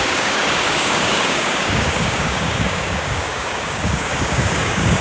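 Surf washing onto a sandy beach, with wind buffeting the microphone from about one and a half seconds in.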